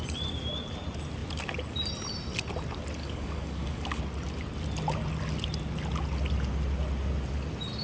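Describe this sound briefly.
Outdoor nature background sound: short high chirps now and then over a low steady rumble, with scattered small clicks.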